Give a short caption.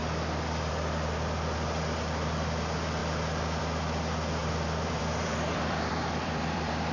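Cabin sound of a Socata Rallye 880B in flight: its Continental O-200 four-cylinder engine and propeller droning steadily, a constant low hum over a steady hiss of airflow.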